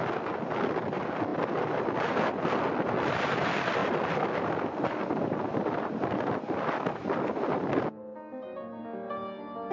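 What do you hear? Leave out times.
Steady roar of a large waterfall, with gusts of wind buffeting the microphone.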